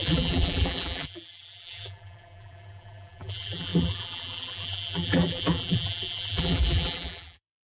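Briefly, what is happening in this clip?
Vibratory bowl feeder of a turned-contact crimping machine running with a steady low hum, brass contacts clicking as they travel along its track, over a constant compressed-air hiss.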